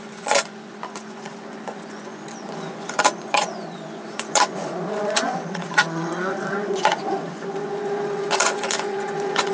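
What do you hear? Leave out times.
Scattered sharp clicks and taps of scissors snipping thin greyboard and of small card pieces and tools being picked up and set down on a cutting mat, over a faint steady hum.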